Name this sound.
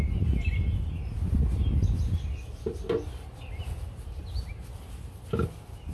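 firewood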